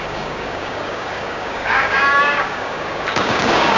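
Starter's pistol fired for a sprint start: one sharp crack a little over three seconds in, over the steady background noise of a stadium crowd.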